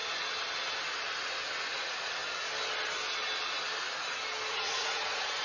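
BaByliss hot air brush running steadily: an even rush of blown air with a faint steady motor hum.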